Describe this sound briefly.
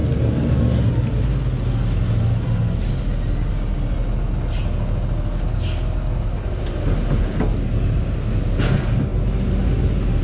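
Heavy goods lorry running, a steady low engine and road rumble, with a few brief clicks.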